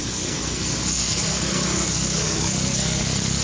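Low, steady rumble of a motor vehicle's engine running nearby, growing slightly louder. A brief high-pitched squeak sounds near the end.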